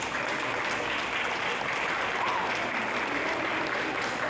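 A crowd applauding: many hands clapping together, breaking out at the start and going on steadily.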